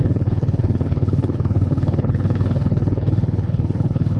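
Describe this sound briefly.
Royal Enfield Classic 350's single-cylinder engine running steadily under way on a dirt track.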